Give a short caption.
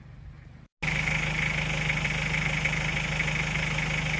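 A faint low rumble.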